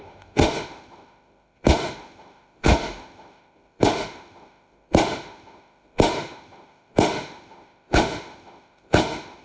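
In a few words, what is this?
pistol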